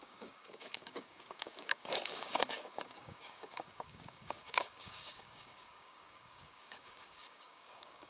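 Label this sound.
handling noise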